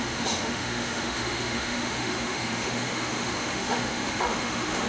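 Steady, loud rushing noise of a kitchen's background machinery, with a few faint clicks.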